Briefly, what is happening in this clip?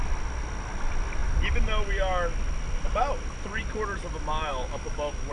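Rushing river water around an inflatable raft.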